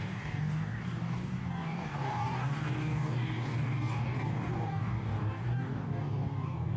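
Several 1600cc banger race cars with engines revving hard at once, a steady loud mass of engine noise with several pitches rising and falling against each other.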